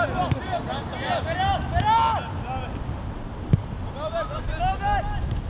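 Football players shouting to each other across the pitch in raised, high-pitched calls, in bursts at the start and again about four and a half seconds in. A single sharp thump cuts in about three and a half seconds in.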